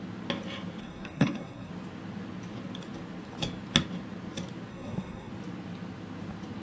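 Handling noise from a small circuit board: a few light clicks and knocks as it is turned over and set down on a wooden table, over a faint steady hum.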